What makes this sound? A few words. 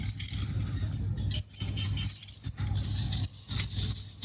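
rake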